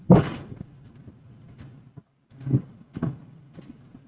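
Computer mouse clicks at an uneven pace, as on-screen settings are toggled one after another. The first click, about a third of a second in, is much the loudest; the rest are short and sharp.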